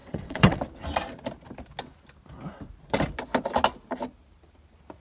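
Irregular clicks, knocks and plastic-and-metal rattles of a car's passenger airbag module being worked loose and lifted out of the dashboard, with a cluster of clatters about three and a half seconds in.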